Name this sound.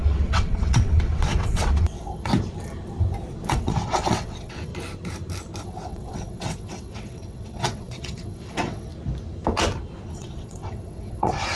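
scraping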